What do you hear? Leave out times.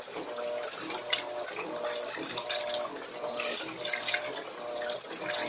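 Electrolux LT13B 13 kg top-loading washing machine agitating a load of cushion covers in soapy water: steady splashing and churning of water over a motor hum that pulses in a steady back-and-forth rhythm as the agitator reverses.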